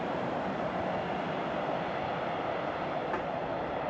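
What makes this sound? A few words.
turboprop aircraft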